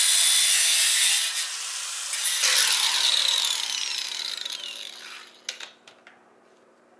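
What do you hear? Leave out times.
Steady abrasive rubbing and grinding from tool work on metal, a dense hiss in several stretches that break off abruptly.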